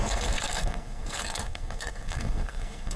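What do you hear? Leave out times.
Costume jewelry clinking and rattling as it is handled and set down.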